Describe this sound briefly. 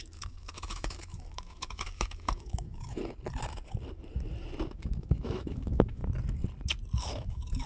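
Close-miked crunching and chewing of chunks of humidifier freezer frost: a steady run of sharp, irregular crunches as the frost is bitten and chewed.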